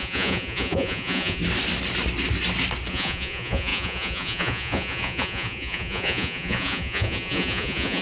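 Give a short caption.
Doodle puppies scrabbling around a whelping pen: paws and claws pattering and clicking on quilted pee pads and wood pellet litter, with scattered small taps and rustles.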